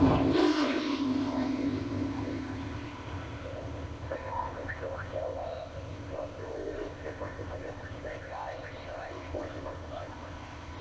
Unnamed Road, Derby, UK - British Motorcycle Grand Prix 2005 ... free practice two ...
British Motorcycle Grand Prix 2005 ... free practice two ... part one ... the 990cc era ... one point stereo mic to minidisk ...